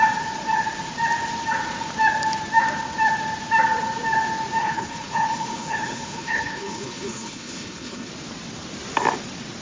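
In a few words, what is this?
hunting horn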